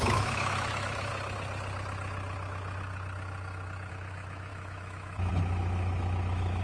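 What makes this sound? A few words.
diesel engine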